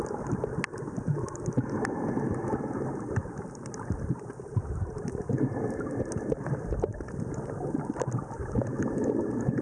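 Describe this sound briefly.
Muffled, churning rumble of sea water heard by a submerged camera while snorkeling in swell, with many faint clicks scattered through it.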